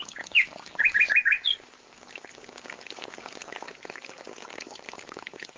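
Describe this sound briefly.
Water from a small DIY pump's hose pouring steadily into a little concrete trough.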